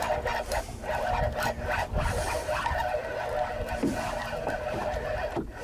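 Spinning reel being cranked steadily as a hooked fish is reeled up to the boat, a continuous whir with wind and water rumble underneath and a couple of light knocks.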